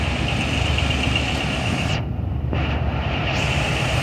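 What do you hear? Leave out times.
Diesel-electric locomotives (EMD G22U) running as the train slowly approaches.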